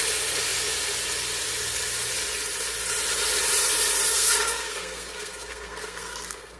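Chuck roast searing in the hot inner pot of an Instant Pot on sauté, sizzling steadily. Water poured in from a cup about three and a half seconds in makes a louder, brighter hissing sizzle, and the sizzle then dies down near the end.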